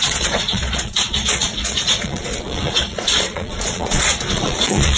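Wax paper crinkling and rustling as it is tucked inside a composition book's cover, with light scattered taps and scuffs of hands pressing the book.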